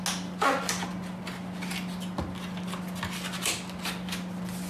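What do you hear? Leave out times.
Wooden cigar boxes being handled: cedar sheets and paper rustling, and lids and boxes clicking and knocking in scattered taps.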